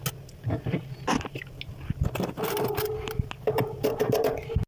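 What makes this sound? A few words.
ice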